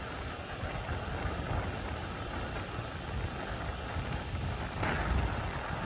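Wind buffeting the microphone: a steady, uneven rumbling hiss, with a brief louder rush about four and a half seconds in.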